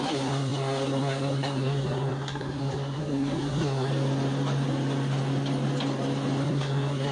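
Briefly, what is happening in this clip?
ČKD T669 diesel locomotive's six-cylinder engine running with a loud steady drone at close range, with scattered knocks and rattles from the coupling and running gear as the train moves.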